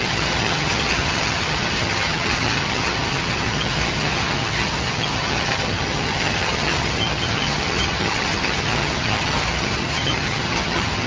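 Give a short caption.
Cabin noise of a Boeing 747-8 on its takeoff roll.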